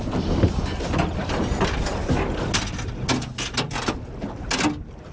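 Boat anchor chain and rope rattling and knocking against the bow as the anchor is let down. A run of sharp clanks comes about two and a half to four and a half seconds in, over a steady low rush.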